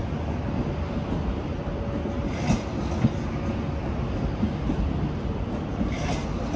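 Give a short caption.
Rodalies commuter electric train running slowly past close by, with a steady rumble of wheels on rail.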